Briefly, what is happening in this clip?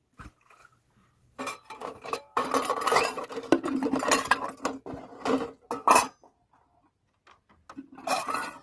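Metal pots, bowls and cups clattering and clinking against each other as they are washed by hand. The sound comes in several bursts.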